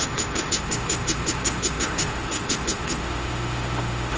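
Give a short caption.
A mouse squeaking.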